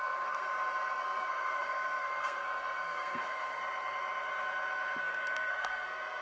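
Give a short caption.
Tsunami sound decoder in a model SD90MAC locomotive playing EMD 710 diesel engine sound through its small onboard speaker: a steady engine sound with a high whine held on two pitches. A few faint clicks come through as the model runs along the track.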